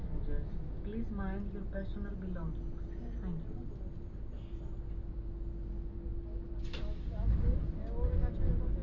Monastiraki Station Athens, Greece - (535) Metro ride from Monastiraki to Ethniki Amyna
Binaural recording of a metro ride with line M3 from Monastiraki to Ethniki Amyna. It is pretty long with very regular periods between the stations.
Recorded with Soundmann OKM + Sony D100
10 March 2019, 16:35